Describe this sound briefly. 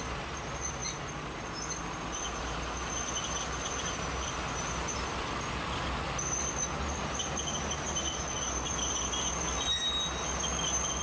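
Class 52 Western diesel-hydraulic locomotive D1041's twin Maybach engines running steadily at the platform.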